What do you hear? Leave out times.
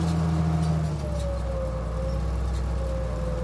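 Tractor engine running steadily while driving a round baler, heard from inside the cab.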